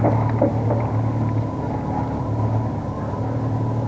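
Boat engine running steadily at trolling speed, an even low hum heard from on board. A few short clicks come within the first second.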